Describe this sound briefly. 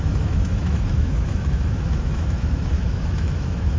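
Airbus A380 cabin noise during the landing rollout: a low rumble of the aircraft decelerating on the runway, fading gradually as it slows.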